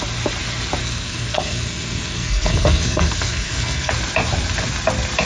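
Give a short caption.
Diced onion and garlic sizzling in hot oil in a frying pan, with scattered light taps of a wooden spatula scraping onion from a plastic container.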